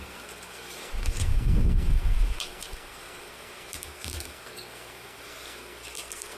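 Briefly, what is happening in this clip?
Light clicks and taps of trading cards and plastic card holders being handled on a desk.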